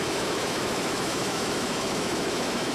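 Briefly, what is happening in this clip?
Kawasaki BK117 B-2 helicopter running steadily on the ground with its main and tail rotors turning: the even sound of its twin turboshaft engines and spinning rotor blades.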